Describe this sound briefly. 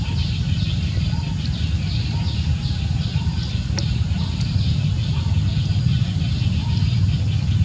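Outdoor forest ambience.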